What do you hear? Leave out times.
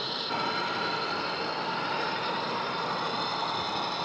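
Steady mechanical running noise of a radio-controlled model truck driving, set against the constant background noise of a busy exhibition hall.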